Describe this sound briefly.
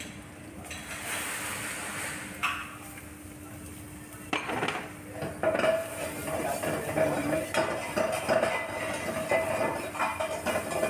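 Chopped onion and cumin sizzling in hot oil in a stainless steel frying pan while a metal ladle stirs and scrapes the pan.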